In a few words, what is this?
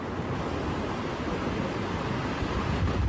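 ocean waves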